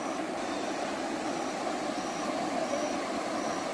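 Steady rush of flowing river water, with a faint short high chirp repeating a little more than once a second.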